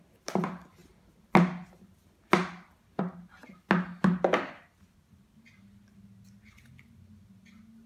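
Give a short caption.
An iPhone X retail box being unwrapped and opened by hand on a wooden table: a string of taps, knocks and clicks from the cardboard being handled.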